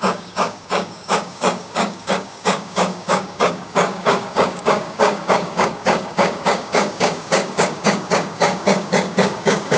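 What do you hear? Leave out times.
Steam locomotive starting a train and working hard.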